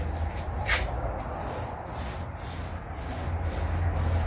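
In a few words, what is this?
paint roller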